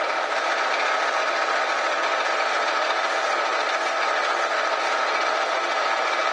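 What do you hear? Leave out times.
Metal lathe spinning a brass workpiece at about 970 RPM while a fine file is stroked lightly against it, smoothing a ridge on the turned cone: a steady, even rasping hiss with a constant high tone running through it.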